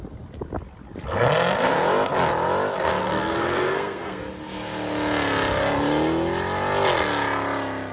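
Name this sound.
car engine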